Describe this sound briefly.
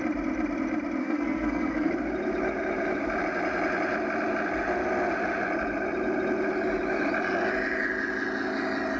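1/16-scale Tamiya Jagdpanther radio-controlled tank running as it drives over dirt and gravel, a steady mechanical engine-and-drive sound whose pitch shifts up and down several times as it manoeuvres.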